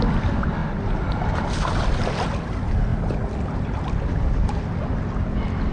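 Wind rumbling on the microphone over open water, a steady low buffeting with a few faint ticks.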